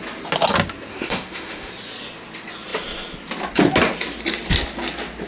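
Scattered clicks and knocks of handling, with one sharp click about a second in and dull thumps about three and a half and four and a half seconds in.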